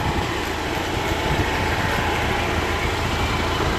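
Steady low rumble of a vehicle engine idling, with no distinct events.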